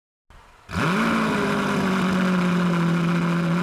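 Lamborghini Aventador S's V12 starting through a custom titanium and Inconel quad-tip exhaust. It fires about a second in, its note sweeps up in a brief flare, then it settles into a steady idle.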